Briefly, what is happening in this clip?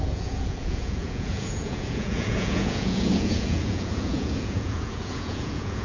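Freight cars of a manifest train rolling past below: a steady rumble of steel wheels on rail with rail-joint clatter.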